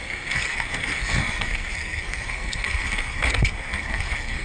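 Handling noise from a GoPro camera as it is moved about, with a few sharp knocks about three and a half seconds in, over a steady hiss of wind and water.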